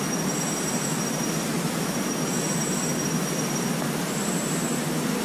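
Night insects calling in thin, high, repeated notes that come in and out about every two seconds, over a steady hiss. There is one faint tick about three and a half seconds in.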